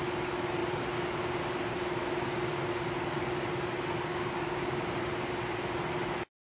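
Steady mechanical drone of machinery running, a constant hum over an even hiss, which cuts off suddenly near the end.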